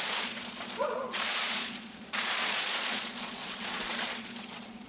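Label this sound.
rake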